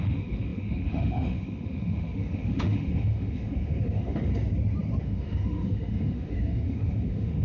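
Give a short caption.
Steady cabin rumble of a Ryanair Boeing 737 in flight with its flaps extended, descending: engine and airflow noise heard from inside the passenger cabin.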